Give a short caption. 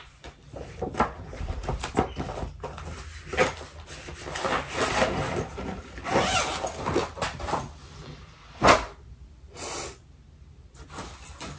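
Rustling and handling of fabric and a zippered cloth project bag.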